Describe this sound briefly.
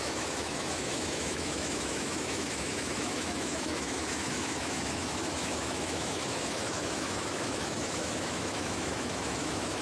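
Steady rush of running water in a natural hot-spring stream.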